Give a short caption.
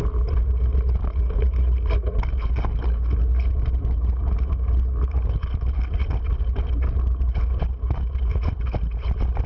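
Wind and trail noise on a mountain bike rider's action camera: a loud, steady low rumble with frequent sharp clicks and rattles as the bike rolls over rough dirt and rocks.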